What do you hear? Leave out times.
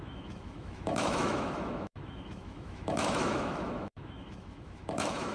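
A cricket bat striking a ball in an indoor practice net.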